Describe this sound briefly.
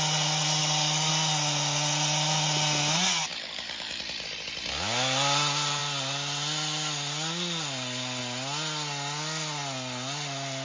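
Two-stroke chainsaw at full throttle cutting through fallen dead logs, its engine note sagging and recovering as the chain bites. Between cuts it drops back toward idle a few times.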